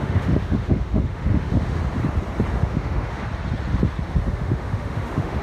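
Wind blowing across the microphone in uneven gusts, a low rumble.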